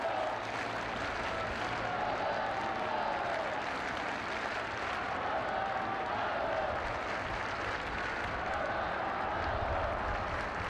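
A large crowd applauding steadily, with many voices calling out over the clapping.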